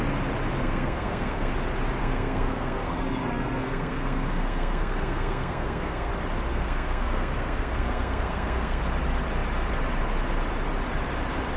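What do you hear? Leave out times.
City street traffic on a wet night: buses and cars running and passing, a steady low engine rumble under a constant hiss. One short, sharp hiss cuts in late on, typical of a bus's air brakes releasing.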